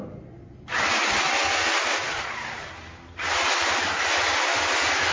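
A handheld corded power tool run twice. Each run is a loud rushing noise about two seconds long that starts suddenly and dies away.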